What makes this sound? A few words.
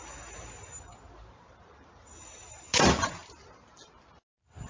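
crossbow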